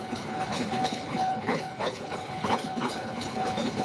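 Passenger train coaches passing close by at speed, the wheels clacking over rail joints about two or three times a second, with a steady high-pitched tone running throughout.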